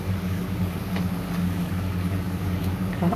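A steady low hum, with a couple of soft knocks from plastic and silicone spatulas working a tortilla in a non-stick frying pan, about half a second in and again near the end.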